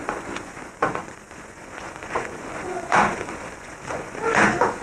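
Soft handling sounds of oiled börek dough being rolled by hand into a tight roll on a work surface. Two sharp knocks stand out about three and four and a half seconds in.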